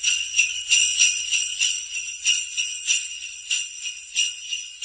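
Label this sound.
sleigh bells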